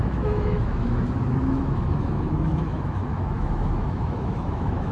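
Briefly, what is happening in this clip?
Steady city road traffic: cars driving along a multi-lane road, a continuous rumble of engines and tyres.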